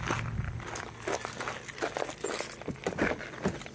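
Footsteps on gravel: a string of irregular crunching steps.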